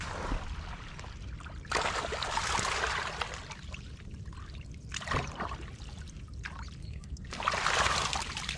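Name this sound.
water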